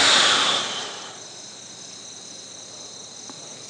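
A breathy exhale fades out over the first second, leaving faint, steady, high-pitched insect chirring, typical of crickets.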